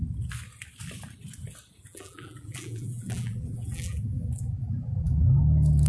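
Footsteps and handling noise of a phone camera, irregular clicks and scuffs, over a low steady hum that grows much louder about four and a half seconds in.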